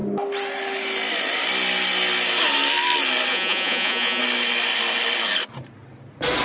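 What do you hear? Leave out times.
Power drill with a Forstner bit boring into a hardwood board: the motor spins up.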